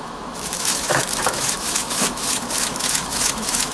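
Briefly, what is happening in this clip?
British Shorthair kitten chattering.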